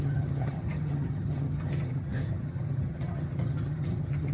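Open-air park tour train moving along its track: a steady low engine drone with scattered rattles and clicks from the cars and rails.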